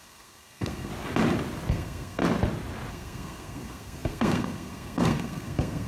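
Aerial fireworks shells bursting in quick succession: about eight sharp bangs, each trailing off in an echoing rumble, starting abruptly just under a second in.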